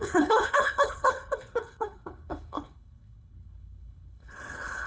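A woman laughing: a run of about a dozen quick "ha" pulses that fade over nearly three seconds, then a soft breathy sound near the end.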